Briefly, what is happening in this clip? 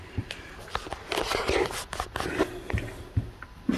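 Coat hangers clicking and sliding on a closet rod while fur and leather coats rustle as they are pushed aside by hand: a series of sharp clicks and scuffs.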